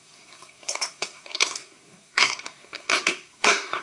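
Husky plastic waterproof box being shut: light ticks of handling in the first half, then several sharp plastic clicks and knocks in the second half as the lid comes down and is clipped shut.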